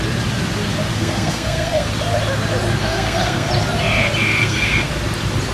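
Birds calling: short low notes repeat throughout, and a brief three-part higher call comes about four seconds in, all over a steady low rumble.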